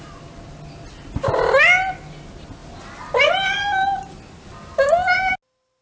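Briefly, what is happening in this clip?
Domestic cat meowing over and over.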